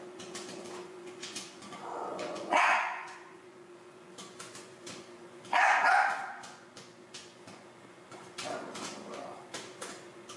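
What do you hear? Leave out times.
Small dog barking.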